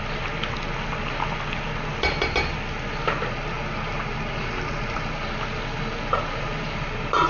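Pork pieces boiling in a stainless steel pot, a steady bubbling hiss, kept at the boil to soften the meat. A utensil knocks against the pot a few times about two seconds in. Near the end the stainless steel lid clatters as it is set back on the pot.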